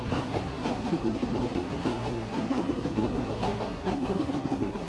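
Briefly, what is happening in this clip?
CPTM series 8500 electric multiple unit pulling out of the station.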